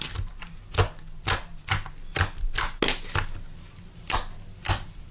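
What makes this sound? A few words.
slime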